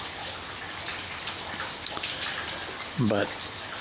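Mild, steady rain falling: an even hiss with scattered single drops.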